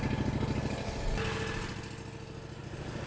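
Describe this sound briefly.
Riding lawn mower's engine running as it warms up before an oil change, so the oil drains more easily. It runs steadily.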